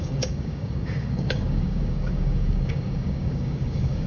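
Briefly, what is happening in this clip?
Small screws and a screwdriver being handled while fastening an aftermarket MAP sensor to the intake: a few scattered sharp metal clicks and ticks.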